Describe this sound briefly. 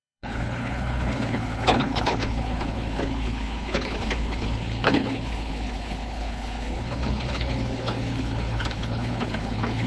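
Kubota KX161-3α mini excavator's diesel engine running steadily, with occasional clanks and rattles.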